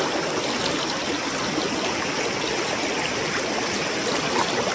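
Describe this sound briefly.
River water running steadily.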